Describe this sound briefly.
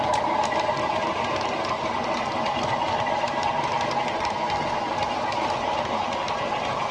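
Model Class 47 diesel locomotive's ESU LokSound decoder playing the Sulzer diesel engine running under power through half an EM1 speaker.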